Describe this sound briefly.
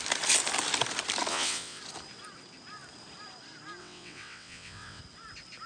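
Stiff, spiky pineapple leaves rustling and crackling with sharp snaps as pineapples are picked from the plants by hand.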